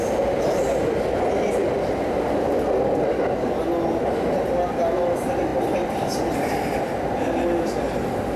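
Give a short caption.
Running noise of a Rinkai Line 70-000 series electric train heard from inside the carriage while under way: a steady rumble of wheels on rails, with a few faint ticks.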